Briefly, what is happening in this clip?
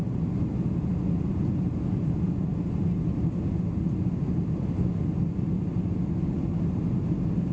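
Steady cabin noise of a Boeing 747-400 in its climb after takeoff: a constant deep rumble from its Rolls-Royce RB211 engines and the airflow past the fuselage, heard from inside the cabin.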